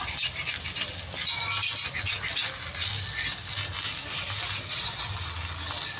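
Metal fork scraping and tapping against a pan as it loosens a fried egg cooked without oil from the pan's surface. The strokes are irregular, thickest in the second second or so, over a faint steady hiss of the egg frying.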